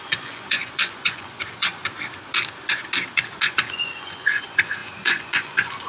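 Stylus tip tapping and clicking on a tablet surface while handwriting: a faint, irregular run of sharp clicks, about three a second.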